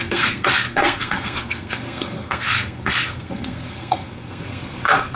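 Metal spoon scraping ice cream off a paper pint lid and carton: a quick run of short scrapes and clicks, then two louder knocks near the end.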